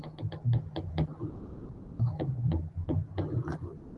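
Stylus tapping and sliding on a tablet's glass screen while handwriting: a run of irregular light clicks, some with a soft low thud.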